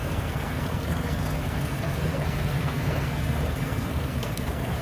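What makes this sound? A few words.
ambient noise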